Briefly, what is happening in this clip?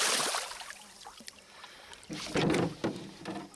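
A hooked arowana thrashing at the water's surface, splashing in four separate bursts.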